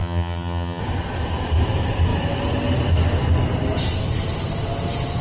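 JR West 521 series electric train pulling away, its traction motor whine rising in pitch as it gathers speed. About three and a half seconds in, a loud high hiss sets in suddenly.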